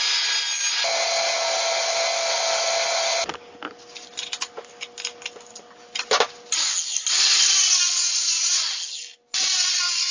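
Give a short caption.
Clicks of a bar clamp being ratcheted tight on a glued board.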